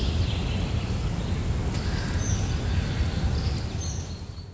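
Outdoor field ambience: a steady low rumble and hiss with a few short, high bird calls, fading out near the end.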